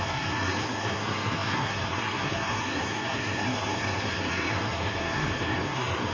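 Dirt Super Late Model race cars' V8 engines running hard around the track, the pitch of several engines rising and falling as they drive through the turns.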